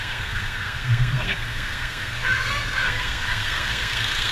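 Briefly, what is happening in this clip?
Riding a motorbike through town: a low steady engine hum and wind noise.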